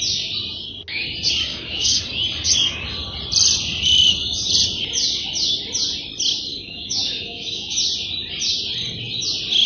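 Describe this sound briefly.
Small birds chirping and twittering in quick, dense series over a low steady background hum.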